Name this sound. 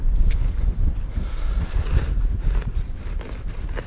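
wind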